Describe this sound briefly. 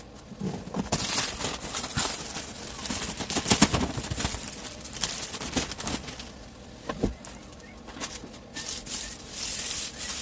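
Cardboard rubbing and scraping with scattered knocks as a boxed collectible figure is slid out of its brown cardboard outer box.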